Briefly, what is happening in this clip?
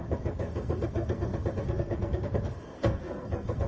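2005 Mercedes Vito's OM646 four-cylinder common-rail diesel being cranked by the starter at about −28 °C on an old, weak battery. There are three long cranking attempts, each growing louder before it stops, with clicks in the pauses between them.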